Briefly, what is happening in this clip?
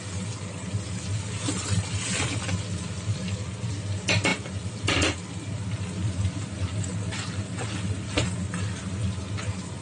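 Sweet-and-sour sauce sizzling and bubbling in a non-stick wok while a silicone spatula stirs and scrapes against the pan, with small clicks throughout.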